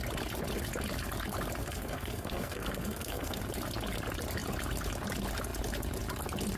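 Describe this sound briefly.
Steady rain: an even hiss of falling rain with many separate drop splashes and drips.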